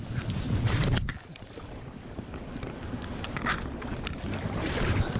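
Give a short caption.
Wind rumble and rustling on a body-worn action camera's microphone as the wearer walks down through grass.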